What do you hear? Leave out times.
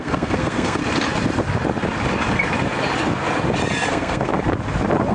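Steady, loud rail noise from a freight yard: Class 66 diesel locomotives running among freight wagons.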